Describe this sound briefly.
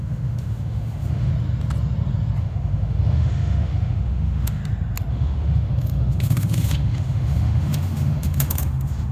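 A steady low rumble, with scattered faint clicks and a few short scraping sounds.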